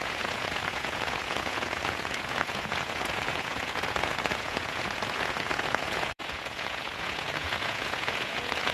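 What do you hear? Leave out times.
Steady rain falling, an even hiss of drops, with three abrupt brief drops in level where the recording is cut.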